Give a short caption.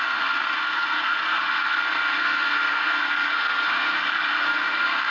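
A vehicle's engine running steadily under way, with a steady whine and road and wind noise, picked up by a camera mounted on the vehicle.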